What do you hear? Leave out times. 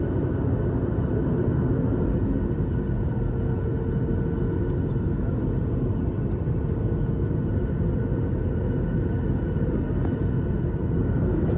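A Boeing 737-800's CFM56-7B turbofan engines heard from inside the cabin. They run steadily at low power.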